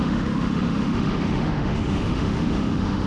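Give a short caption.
Briggs & Stratton single-cylinder four-stroke kart engine running under racing load, its pitch rising and falling gently with speed.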